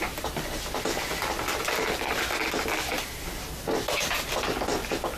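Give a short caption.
Hand-work noises from metal tweezers and a foam RC glider's wing and fuselage: scattered light clicks and taps over faint rustling and scraping.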